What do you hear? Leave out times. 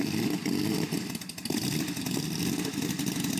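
Air-cooled flat-six engine of a 1977 Porsche 911 twin-turbo running at low speed, revved up and down again and again while the car is manoeuvred.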